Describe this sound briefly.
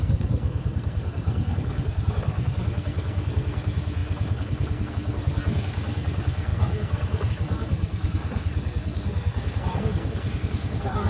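Engine of the small vehicle carrying the recorder, running steadily with a fast, even low throb as it drives along.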